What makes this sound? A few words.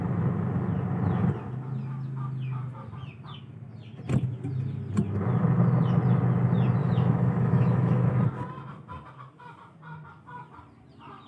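washing machine motor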